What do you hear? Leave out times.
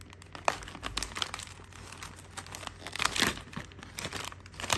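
Plastic packaging crinkling and rustling in the hands in irregular bursts as a building-block kit's printed bag is torn open. A clear plastic bag of loose plastic bricks is also handled.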